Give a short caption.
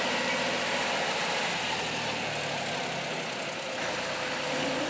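Vehicle engines pulling away one after another.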